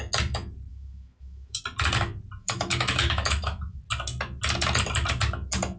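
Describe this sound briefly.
Typing on a computer keyboard.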